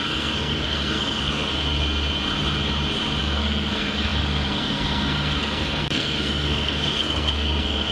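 Freight train of refrigerated boxcars rolling steadily past: continuous rail and wheel noise with a steady high hiss and a low throb that comes and goes about once a second.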